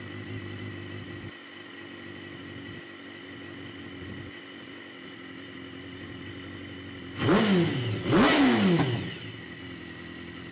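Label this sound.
motorcycle engine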